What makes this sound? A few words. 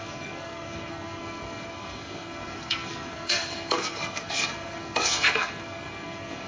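ladle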